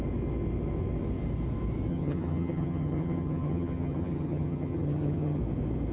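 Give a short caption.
Jet airliner in flight heard from inside the passenger cabin: a loud, steady rush of engine and airflow noise, heaviest in the low end, with a faint steady whine above it.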